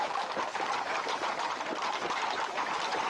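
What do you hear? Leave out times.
Hooves of a tightly packed group of Camargue horses clattering steadily on a stony dirt track close by, with men's voices calling among them.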